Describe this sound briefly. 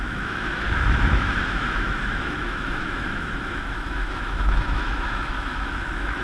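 Airflow buffeting the camera's microphone in paraglider flight: a steady rumbling rush with a constant, slightly wavering tone running through it.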